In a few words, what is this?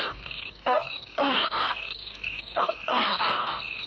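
frog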